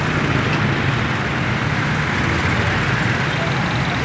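Steady traffic on a busy city road: the running engines of passing cars, motorcycles and jeepneys, a low, even rumble with no single event standing out.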